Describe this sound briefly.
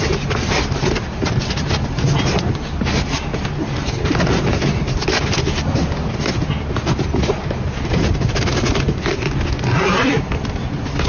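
A car seat cover being worked onto a seat by hand: irregular rubbing and scraping of the cover material, with short zip-like rasps.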